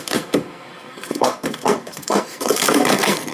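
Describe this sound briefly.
William Polk Pro Series 2 plastic sport-stacking cups clacking as they are rapidly upstacked and downstacked on a mat, in quick clusters of sharp clicks with short pauses between them.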